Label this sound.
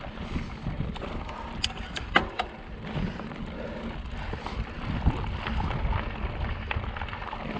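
wind noise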